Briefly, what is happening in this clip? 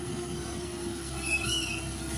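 Komatsu PC78UU-6 mini excavator's diesel engine running steadily while it works, with a steady whining tone over a low hum.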